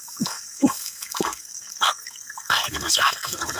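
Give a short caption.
A hand splashing and sloshing in shallow muddy water.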